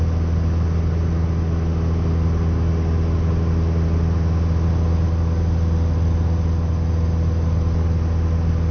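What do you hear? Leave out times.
Cessna 172M's four-cylinder Lycoming engine and propeller running steadily in cruise, a constant low drone heard inside the cabin.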